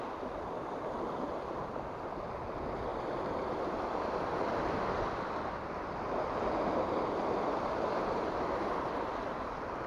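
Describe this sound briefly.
Small sea waves breaking and washing over a rocky shore ledge.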